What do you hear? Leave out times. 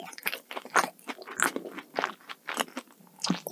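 Close-miked chewing of cake, a dense run of small mouth clicks.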